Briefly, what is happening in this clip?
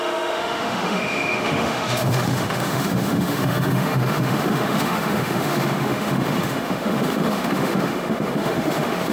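Twin-shaft scrap shredder tearing up a refrigerator: continuous grinding and crunching of sheet metal and foam insulation between the cutter discs.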